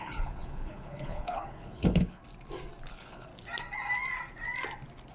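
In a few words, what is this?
rooster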